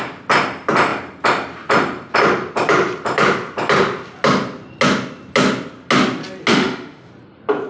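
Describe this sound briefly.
Steady hammering.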